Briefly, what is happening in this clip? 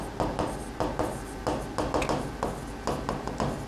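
Chalk writing on a blackboard.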